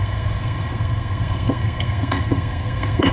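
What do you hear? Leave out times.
A few faint, light clicks of fingertips and nails against a glass mug as vinyl stickers are pressed onto it.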